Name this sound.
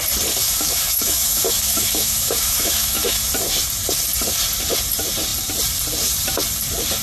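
frying onions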